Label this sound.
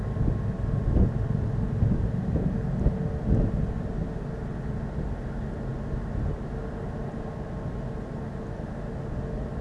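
wind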